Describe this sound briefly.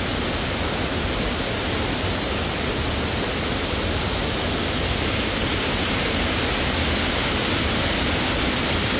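Waterfall.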